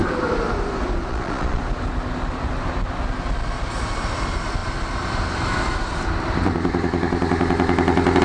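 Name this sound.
truck engine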